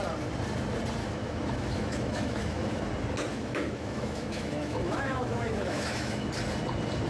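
Belt-driven roll-forming machine running, its grooved steel rollers pressing thin metal strip. There is a steady mechanical rumble, with sharp metallic clacks at irregular intervals.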